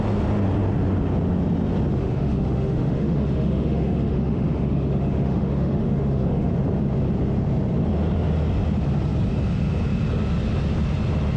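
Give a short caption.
Suzuki V-Strom 650's V-twin engine running steadily under way, its note shifting up and down a little with the throttle, with wind noise rushing over the bike-mounted camera's microphone.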